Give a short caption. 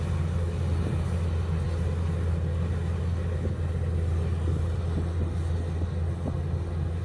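Kubota DC-105X diesel combine harvester running steadily while it cuts and threshes rice: a constant low engine drone under the clatter and rush of its cutting and threshing machinery.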